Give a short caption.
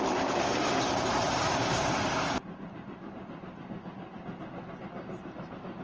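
Steam-hauled passenger train passing close by.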